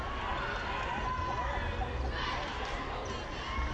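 Crowd chatter in a large gymnasium: many voices talking over one another, swelling briefly a little past halfway.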